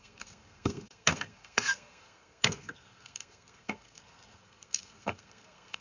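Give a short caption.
Cleaver chopping on a wooden cutting board: sharp knocks in irregular runs and clusters as ingredients are sliced.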